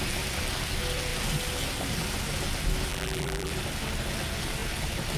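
Chicken pieces sizzling steadily in hot oil in a frying pan, stirred now and then with a plastic spatula that knocks faintly against the pan.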